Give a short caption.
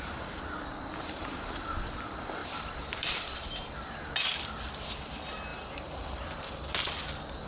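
A machete chopping through brush.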